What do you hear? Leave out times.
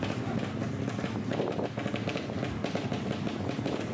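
Motorcycle engines running, loud and continuous, with voices mixed in.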